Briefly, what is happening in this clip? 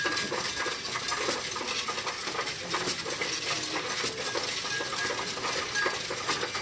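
Loose coins poured into a coin-counting machine, rattling and clinking through it in a steady stream.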